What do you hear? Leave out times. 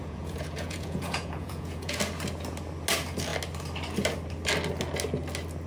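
Clicks, taps and light scrapes of plastic parts and wire connectors being handled as a cordless hedge trimmer's motor and gear housing are put back together, over a steady low hum.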